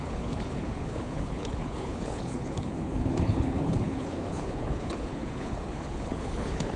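Wind rumbling on the microphone of a handheld camera outdoors, swelling louder for about a second around the middle.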